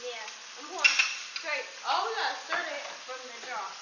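Food sizzling in a pot on a gas stove, a steady hiss, with indistinct voices talking over it and a brief click about a second in.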